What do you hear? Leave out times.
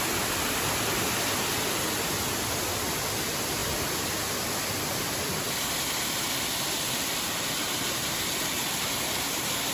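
Steady rush of a waterfall and its cascading stream: water falling about 15 m and churning in the plunge pool below.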